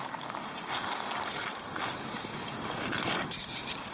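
Footsteps crunching on loose river-bank gravel and cobbles, an irregular run of scraping, grinding steps.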